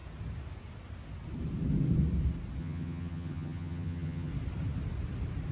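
Steady rain with a low rumble of thunder that builds about a second in, is loudest around one and a half seconds in, then fades back into the rain.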